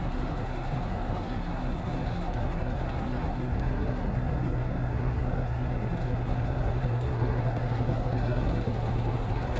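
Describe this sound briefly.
Truck engine running steadily, driving the hydraulics of an Amco Veba knuckle-boom crane as the boom is worked by remote control.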